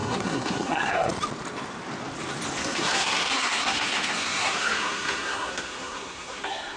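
S&S 4th Dimension roller coaster train running along its track with a steady rush of wind and track noise as it comes into the station. A louder rush of hiss comes about three seconds in, and a rider gives a short groan about a second in.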